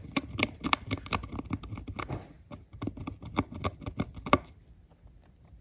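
A guinea pig munching dry hay, heard close up as quick runs of crunchy clicks. The clicks break off briefly about two and a half seconds in and stop about a second and a half before the end.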